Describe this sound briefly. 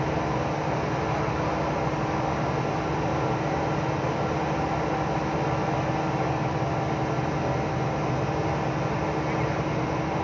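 Crew boat's onboard machinery running steadily: an unchanging drone with a low hum and a few steady tones.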